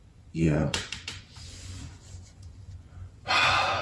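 A person's breathy sigh near the end, lasting under a second, after a few faint clicks.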